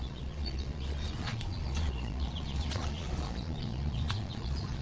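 Outdoor background with a steady low rumble, faint scattered bird chirps and a few sharp clicks of handling.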